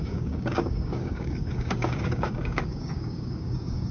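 Light metallic clicks and taps as a folding aluminium windscreen is shifted around a lit butane canister camp stove, a cluster of them in the first three seconds, over a steady low rumble.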